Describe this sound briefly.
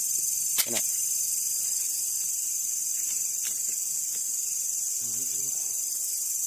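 Steady, high-pitched chorus of night insects.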